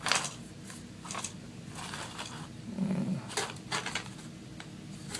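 Handling noise from a Nexus 7 tablet: its soft-touch plastic back rubbing against hands and scraping and knocking lightly on a wooden desk, a series of short brushes and bumps.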